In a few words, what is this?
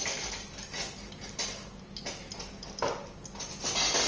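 kitchen utensils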